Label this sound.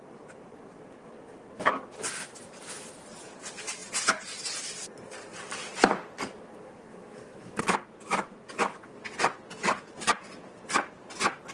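knife chopping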